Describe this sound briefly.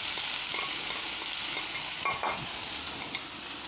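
Chopped onion and grated carrot sizzling in hot olive oil in a frying pan, a steady hiss.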